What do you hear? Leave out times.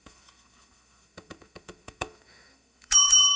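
A few faint clicks.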